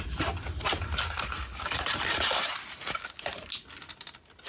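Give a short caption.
Cardboard packaging and a folded paper leaflet being handled: rustling, scraping and small taps as the box's inner tray is pulled apart and the leaflet unfolded, in several stretches with short breaks.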